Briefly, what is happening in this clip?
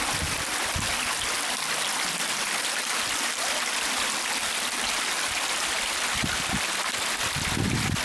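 A small shallow stream trickling steadily over a rocky bed.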